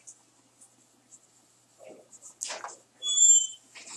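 A quiet room with a low steady hum and a few faint clicks, then a brief high-pitched squeak a little past three seconds in.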